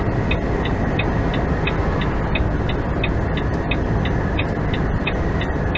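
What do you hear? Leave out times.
Steady engine and road noise inside a moving vehicle's cab.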